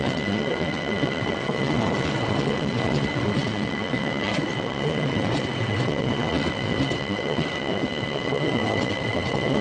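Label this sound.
train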